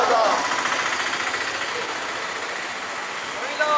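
Voices call out briefly at the start and again near the end. Between them a vehicle engine runs close by with a rapid, even pulse.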